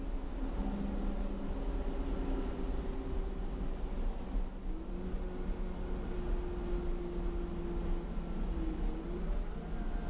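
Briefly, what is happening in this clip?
Engine and drivetrain of a 2015 Gillig Advantage transit bus, heard from inside the cabin while it drives: a steady rumble with whines that rise and fall in pitch as it speeds up and slows down.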